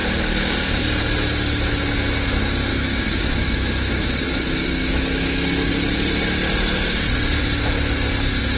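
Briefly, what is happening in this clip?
Motorcycle engine lapping a race track, heard from a camera on the bike: its pitch climbs and drops again and again as the rider accelerates, shifts and slows, over a steady rush of wind.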